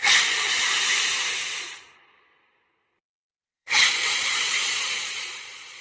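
Two loud bursts of hissing. Each starts suddenly: the first lasts about two seconds and cuts off, and the second, about four seconds in, fades away slowly.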